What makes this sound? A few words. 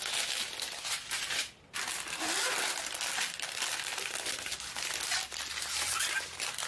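plastic bag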